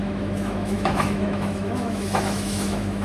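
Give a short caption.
Steady low hum of bakery kitchen machinery.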